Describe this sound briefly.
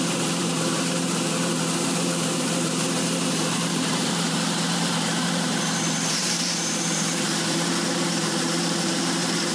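John Deere 9570 STS combine running close by, with its unloading auger running and shelled corn pouring from the spout into the semi trailer.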